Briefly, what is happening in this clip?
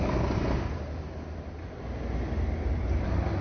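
Diesel locomotive running with a steady low engine sound.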